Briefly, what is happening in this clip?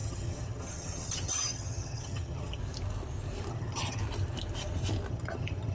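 Spatula stirring a thick, sticky ube maja blanca mixture in a metal pan.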